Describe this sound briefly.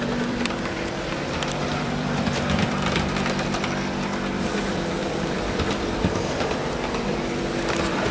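Hornby OO gauge HST power car model running along its track at a modest speed: a steady electric-motor hum with light clicking from the wheels.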